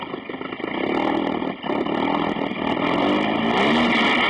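Honda H22A 2.2-litre DOHC VTEC four-cylinder engine revved twice through an exhaust that still needs fixing: a short rev about a second in, then a longer one that climbs to its peak and falls back near the end.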